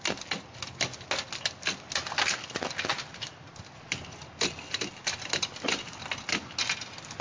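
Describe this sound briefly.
Icicles on a vehicle's grille guard snapping off and clinking as a hand knocks them loose: irregular clusters of sharp clicks and ticks.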